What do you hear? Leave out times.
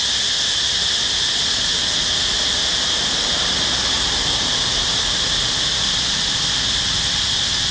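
A chorus of insects in the trees, giving a steady, unbroken high-pitched buzz, over a low background rumble.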